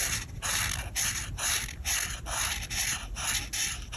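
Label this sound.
marker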